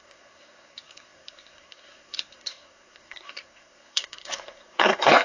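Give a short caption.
Small metal clicks and clinks of a flaring tool and copper tubing being handled and taken apart.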